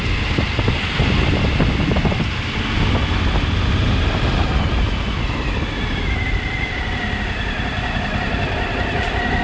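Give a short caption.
Motorcycle engine running under way, with heavy wind rush on the microphone.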